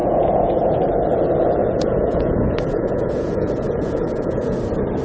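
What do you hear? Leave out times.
Prototype pellet burner running at full burn: a loud, steady rushing of air and flame.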